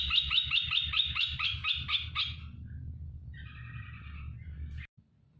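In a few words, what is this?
bulbul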